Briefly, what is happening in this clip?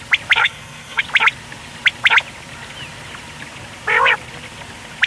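Male common quail calling.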